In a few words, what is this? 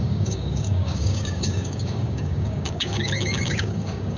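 budgerigar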